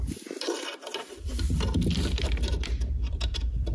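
Quick, irregular light metal clicks and taps as a steel AK mag catch and its cross pin are handled and test-fitted into the receiver at the trigger guard, over a low hum that drops out for about a second near the start.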